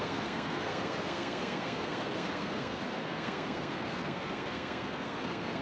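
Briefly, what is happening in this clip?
Steady, even rushing noise with no separate events or tones.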